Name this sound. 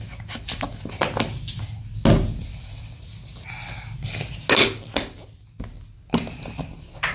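wooden puzzle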